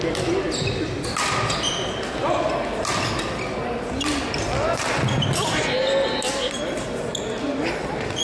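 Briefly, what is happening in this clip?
Badminton doubles rally: a string of sharp racket hits on the shuttlecock, irregularly spaced, mixed with short squeaks of court shoes on the wooden gym floor, in a large gym hall.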